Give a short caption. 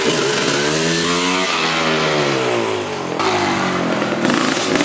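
Honda CR250's single-cylinder two-stroke engine being revved hard, a dense crackling buzz.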